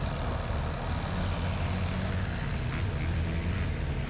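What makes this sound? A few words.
engine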